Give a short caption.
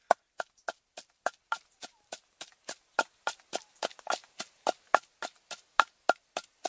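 Wooden pestle pounding in a clay mortar.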